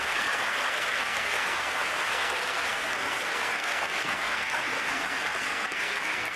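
Audience applauding: steady, dense clapping from a large group.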